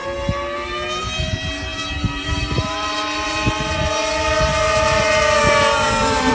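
Radio-controlled model airplanes flying overhead: a steady motor-and-propeller drone of several tones, each slowly rising and falling in pitch, getting louder toward the end as a plane comes closer. Wind buffets the microphone underneath.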